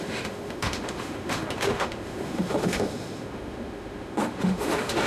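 Hands rummaging in a cardboard box: light knocks and rustles about once a second, then a louder rustle of paper and plastic near the end.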